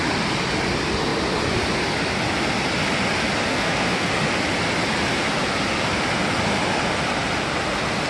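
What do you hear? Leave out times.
Ocean surf breaking and washing up the beach: a steady rush that swells and eases.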